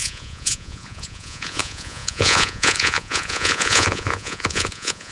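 Irregular knocks, rustling and splashy scuffling aboard a fishing kayak as a bluefish is handled and brought in. The sounds are densest from about one and a half seconds in and thin out near the end.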